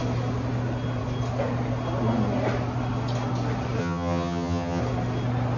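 Restaurant room noise: a steady low hum with faint background voices and occasional small clicks.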